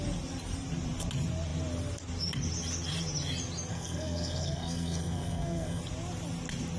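Meat cleaver chopping goat meat and bone on a wooden log block: four sharp chops, the loudest two near two and a half seconds in and near the end. Birds chirp in the background.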